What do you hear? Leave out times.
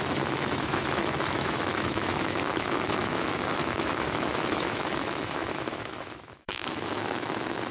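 Heavy rain pouring steadily onto flooded rice paddies, a dense even hiss.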